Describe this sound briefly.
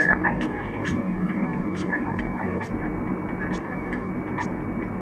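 Steady low hum of a moving vehicle heard from inside the cabin.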